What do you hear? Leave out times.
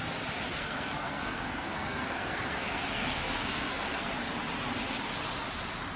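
Cars passing on a wet city street, tyre hiss swelling and fading as each goes by.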